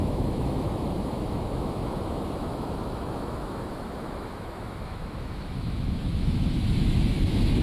太麻里海岸, Taitung County - Sound of the waves
Sound of the waves, On the beach